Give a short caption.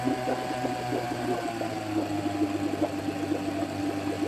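Old Evinrude two-stroke outboard motor, its carburetor freshly cleaned, pull-started by its cord.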